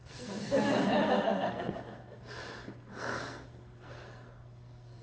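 A person's breathing close to the microphone: a longer breathy exhale about half a second in, then several short breaths or sniffs, over a faint steady low hum.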